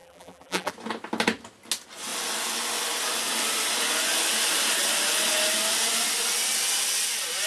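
A few clicks and knocks as a cordless power screwdriver's bit is seated in a screw. Then, from about two seconds in, its motor runs steadily, undoing a hidden screw inside a Miele S8 vacuum cleaner's plastic housing.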